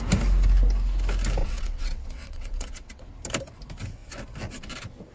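Hands pressing the plastic dash trim around a double-DIN head unit home in a Honda Civic Type R FN2's dashboard: scattered small clicks and knocks of plastic. A low rumble runs under the first two seconds or so.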